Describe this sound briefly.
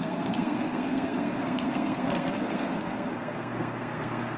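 Handheld gas blowtorch hissing as it sears slices of raw monkfish on a wire grill, with sharp crackles and pops from the seared flesh.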